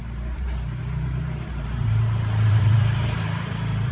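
A motor vehicle engine running close by: a low, steady hum that grows louder between about two and three seconds in, then eases off.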